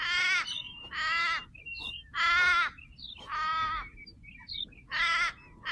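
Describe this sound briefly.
A crow cawing over and over.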